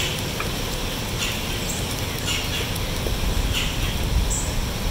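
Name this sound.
chickens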